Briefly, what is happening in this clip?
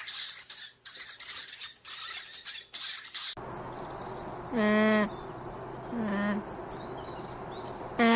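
Dwarf hamsters squeaking in a quick string of short, harsh chirps.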